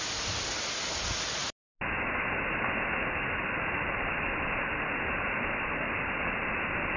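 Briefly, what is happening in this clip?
Steady rushing of a waterfall cascading over rock, an even hiss of falling water.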